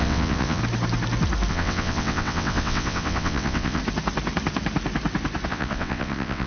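Helicopter rotor blades chopping in a fast, steady beat, fading out near the end.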